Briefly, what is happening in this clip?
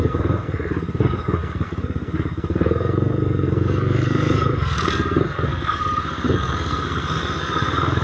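CFMOTO 300SR's single-cylinder engine running through an aftermarket full-system exhaust while riding slowly in first gear, its note rising and falling several times with the throttle.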